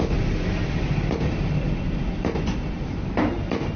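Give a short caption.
Knife chopping a tilapia into pieces on a wooden chopping block: a string of sharp knocks.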